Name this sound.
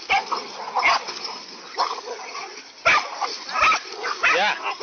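dog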